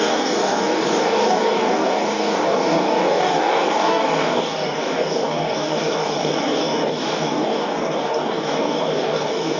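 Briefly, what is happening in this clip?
1/16 Heng Long T-90 RC tank's sound unit playing a recorded tank engine running steadily through its small speaker.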